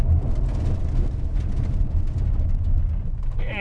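Steady low rumble of a 2000 Ford Ranger 4x4's 4.0 L engine, road and tyre noise heard inside the cab as the truck brakes hard and slows. The ABS is switched off, so the wheels lock up during the stop.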